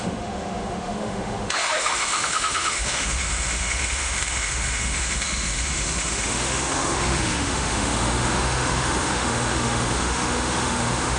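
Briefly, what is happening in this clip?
Datsun 240Z's L-series straight-six, fitted with a homemade crossflow head, starting after sitting unused.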